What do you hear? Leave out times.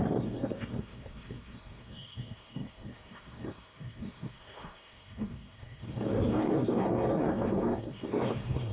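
Steady, high-pitched insect buzz running without a break.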